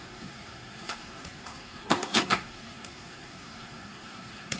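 Phone parts being handled and set down by hand: a light tick about a second in, a quick run of about four sharp clicks a little after two seconds, and another click near the end, over a steady faint hiss.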